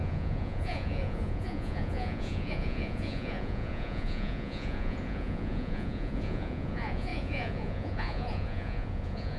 Yangpu District, Shanghai - Line 10 (Shanghai Metro)
from Wujiaochang station to Siping Road station, Binaural recording, Zoom H6+ Soundman OKM II